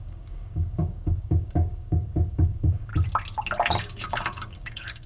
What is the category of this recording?
Sound effects > Objects / House appliances